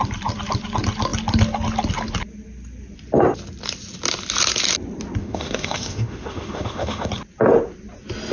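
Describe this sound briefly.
Kitchen sounds of cheesecake ingredients being poured into a bowl and handled.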